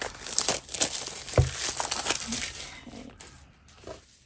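Wrapping on a small journal crinkling and tearing as it is pulled open by hand, with a dull knock about one and a half seconds in; the rustling fades out after about three seconds.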